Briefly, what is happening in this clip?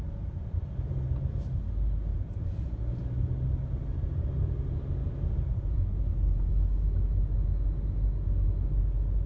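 Inside a moving car: a steady low rumble of tyre and engine noise.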